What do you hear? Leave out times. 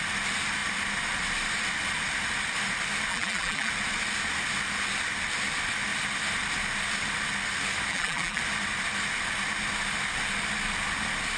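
Car running at track speed: a steady engine note under a dense rush of wind and tyre noise.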